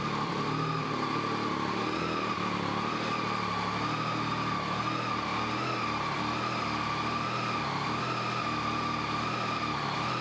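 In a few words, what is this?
motorcycle engine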